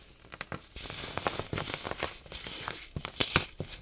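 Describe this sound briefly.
A compressed baking soda cup being crushed and crumbled between the fingers: a dense run of gritty crunches and crackles.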